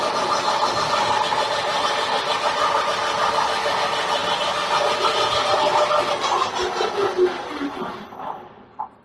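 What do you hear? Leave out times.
Metal lathe running while a twist drill held in the tailstock cuts into a spinning metal blank: a steady machine whir with a few even tones over the cutting noise.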